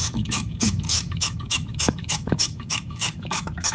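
3/8-drive ratchet with a 10 mm deep socket clicking in quick, even strokes, about three to four clicks a second, as a bolt is run in on the crank sensor cover.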